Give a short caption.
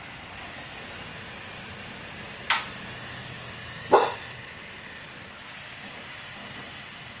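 A glassworking bench torch hissing steadily, broken by three sharp clinks of glass rods being handled at the bench.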